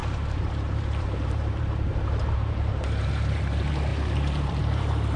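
Outboard motor of a small boat running steadily underway, a low drone under a rush of wind and water. It cuts off abruptly just before the end.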